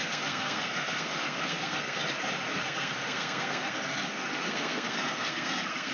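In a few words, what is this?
truck engine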